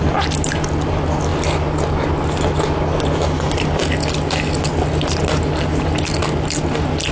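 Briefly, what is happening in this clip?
Close-miked eating sounds: a person chewing khichdi and biting into fried pakoda, with many sharp crunches and wet mouth clicks scattered throughout. A steady low hum runs underneath.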